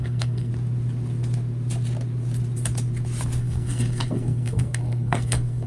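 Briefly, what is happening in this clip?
Trading cards and thin plastic sleeves being handled on a table: scattered soft clicks and rustles.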